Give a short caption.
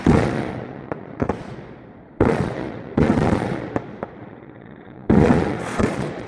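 Fireworks display.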